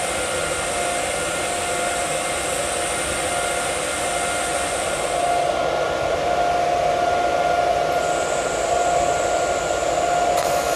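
TIG welding arc hissing steadily with a steady whine. The tone shifts about halfway through, and there is one sharp click near the end.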